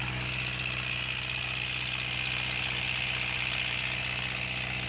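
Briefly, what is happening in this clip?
Engine-driven air compressor running steadily under load, with a strong steady hiss of compressed air jetting from a hose wand and blasting dust off the ground.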